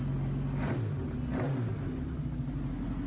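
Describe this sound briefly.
A 1983 Honda CB1100F's inline-four engine running steadily, freshly dyno-tuned.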